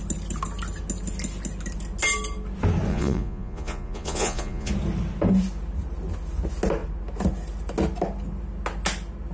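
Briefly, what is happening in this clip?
A fork whisking eggs in a glass bowl, quick clinking against the glass.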